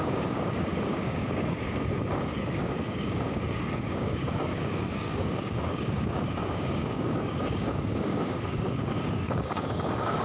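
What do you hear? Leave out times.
Motorcycle riding at road speed, its engine running steadily under heavy wind rush on the microphone.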